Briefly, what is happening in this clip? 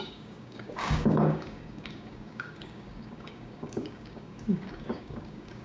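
Close-miked eating sounds: chewing and small wet mouth clicks from people eating cheesy chicken quesadillas.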